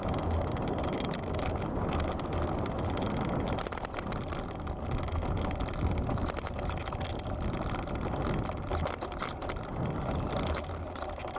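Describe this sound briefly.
Devinci Wilson downhill mountain bike descending a loose, rocky dirt trail: knobby tyres crunching over dirt and stones, the bike rattling with many small knocks over the bumps, and wind buffeting the microphone.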